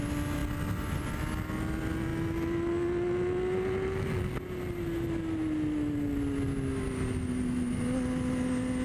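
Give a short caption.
Sport motorcycle engine at speed heard from on board.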